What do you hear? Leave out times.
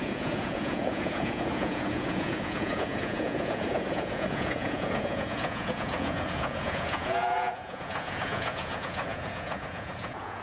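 South Maitland Railways 10 class steam locomotives passing with a train of passenger carriages, the wheels clattering over the rail joints.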